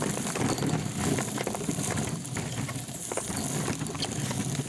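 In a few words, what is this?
stone mill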